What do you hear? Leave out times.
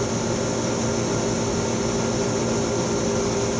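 Steady equipment hum of a running Oxford Plasmalab 800 Plus PECVD system with its vacuum pumping on, holding the chamber at 700 mTorr during an O2 + CF4 gas-flow step before RF power is applied. It is a constant drone of several low and mid tones under a high hiss, with a couple of faint clicks.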